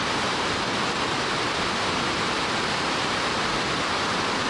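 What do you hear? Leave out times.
Shiraito Falls, many thin falls spilling over a broad cliff face: a steady, unbroken rush of falling water.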